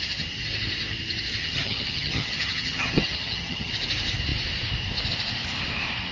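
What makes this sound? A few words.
insects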